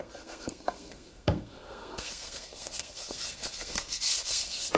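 Hand rubbing walnut oil into the back of a carved wooden plate, a dense dry rubbing swish that starts about two seconds in. A few sharp knocks come at the start, about one and a half seconds in, and near the end.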